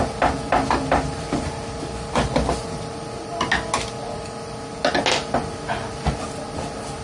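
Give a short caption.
Irregular clicks and taps of a screwdriver working small screws in a shower water heater's plastic casing, coming in several short clusters.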